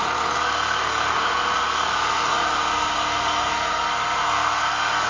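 Wilesco D22 toy twin-cylinder steam engine running steadily on live steam, just after its throttle is opened, driving its line shaft. The sound is an even, unbroken run: a set of steady tones over a hiss of steam.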